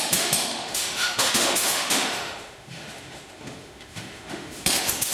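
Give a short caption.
Airsoft gunfire.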